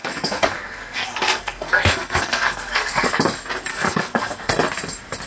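Irregular knocks and scuffs of a small child's feet stamping and shuffling on a wooden floor as she dances.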